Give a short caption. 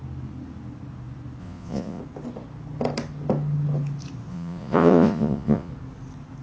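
Small clicks, taps and knocks of a metal tactical flashlight being handled on a wooden table.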